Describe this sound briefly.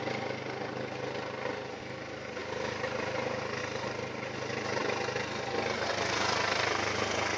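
Military helicopter flying low overhead on its approach to land.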